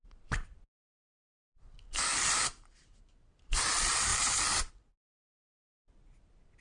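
Aerosol spray can: a sharp click, then two hissing sprays, a short one and then a longer one of about a second, and another sharp click near the end.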